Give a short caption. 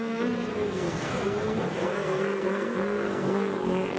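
Rally-prepared Lada saloon engines revving hard, the pitch climbing and falling again and again with throttle and gear changes as the cars race past.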